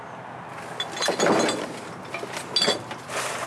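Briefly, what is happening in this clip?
Trash being shifted and knocked about in a dumpster: a series of knocks and clatters.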